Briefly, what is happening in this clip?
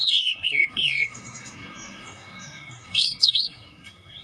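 Oriental magpie-robin (kacer) singing.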